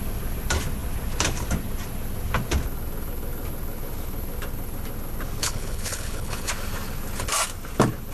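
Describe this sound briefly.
Takeout ramen being packed: light clicks and crinkles of plastic bowls and cling film.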